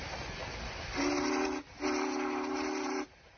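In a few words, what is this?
steam whistle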